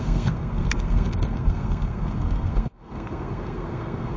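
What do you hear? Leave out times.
Car cabin noise while driving: a steady low rumble of engine and tyres on the road, with a few light ticks and rattles.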